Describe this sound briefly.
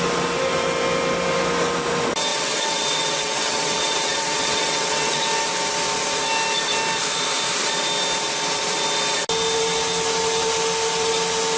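CNC machining center milling a metal mold core with a long tapered end mill under coolant spray.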